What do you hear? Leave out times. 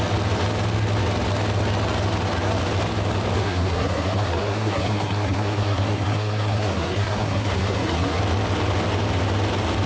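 Cummins diesel engine of a Dodge Ram pulling truck running hard under load as it drags the pulling sled, a loud steady low drone.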